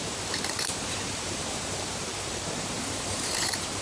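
Scissors snipping through cotton fabric: two short crisp cuts, one about a second in and another near the end.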